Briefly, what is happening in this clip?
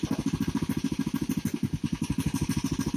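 Small motorcycle-type engine of a motorized cargo cart running at idle with a fast, steady putter.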